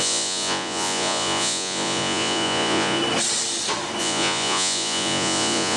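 SP-1220A automatic juice cup filling and sealing machine running, a steady mechanical din with repeated short bursts of hiss.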